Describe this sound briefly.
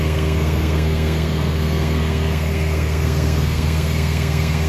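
Cessna 162 Skycatcher's Continental O-200 four-cylinder engine and propeller droning steadily in cruise flight, heard inside the cabin.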